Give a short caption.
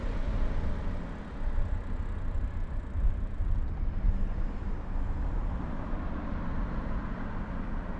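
Suburban road traffic heard while riding a bicycle along the road edge: a steady low rumble of wind and road noise.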